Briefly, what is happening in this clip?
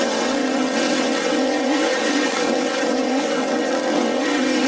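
Dirt bike engine running under load on a rocky climb, its pitch rising and falling again and again as the throttle is worked.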